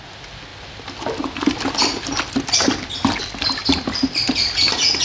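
Ceramic plate rinsed by hand in a plastic bucket of water: water sloshing and splashing, with short clicks and high squeaks of hands rubbing the wet plate. It starts about half a second in.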